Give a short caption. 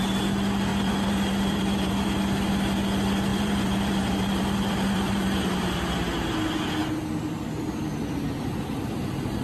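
Large 4000-series diesel generator engine running at its 1500 rpm governed speed while load is applied.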